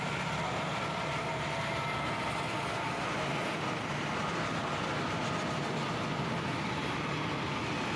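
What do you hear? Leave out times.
A long freight train hauled by four CSR class diesel locomotives approaching and passing.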